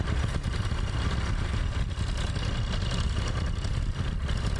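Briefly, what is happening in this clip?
Vintage tractor engine running steadily as it pulls a plough, under heavy wind rumble on the microphone.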